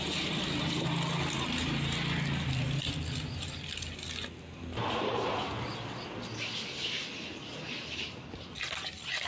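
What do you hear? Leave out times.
A hand mixing a wet flour-and-water batter in a stainless steel bowl: squelching.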